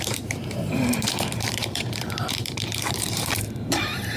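Foil wrapper of a Pokémon card booster pack crinkling and tearing as it is pulled open by hand. A run of sharp crackles that thins out after about three and a half seconds.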